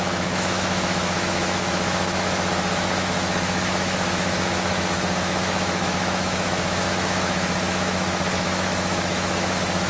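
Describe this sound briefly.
Boat engine of a purse-seine fishing boat running steadily at constant speed, a low even drone that does not change.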